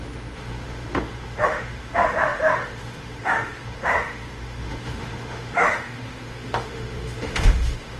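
A dog barking, about seven short barks with three in quick succession around two seconds in, over a steady low hum. A loud thump follows about seven and a half seconds in.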